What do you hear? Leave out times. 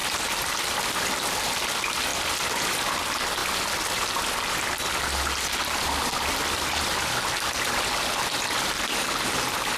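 Thin potato slices frying slowly in oil in an aluminium pan.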